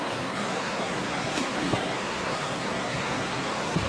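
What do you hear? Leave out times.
Steady rush of a shallow stream running over rocks.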